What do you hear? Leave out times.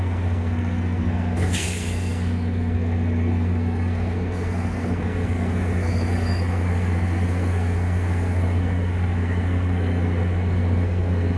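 EMD FL9 diesel locomotive engine running with a steady low drone as the train moves slowly past.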